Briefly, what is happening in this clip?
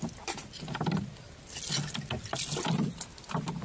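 Metal ladle and knife scraped and scrubbed against gravelly ground while liquid is poured over them from a plastic bottle.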